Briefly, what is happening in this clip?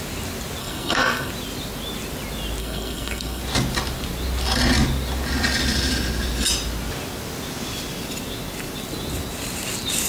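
Occasional clinks and knocks of cutlery and dishes.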